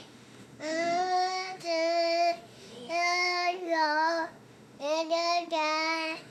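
A one-year-old girl singing held, pitched notes in short phrases, with brief pauses between them.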